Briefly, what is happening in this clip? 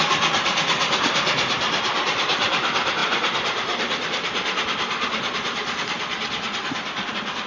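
Steam-hauled train pulling away and fading steadily into the distance: the rapid, even exhaust beat of 60163 Tornado, a three-cylinder A1 Pacific steam locomotive, mixed with the clatter of the coaches' wheels on the rails.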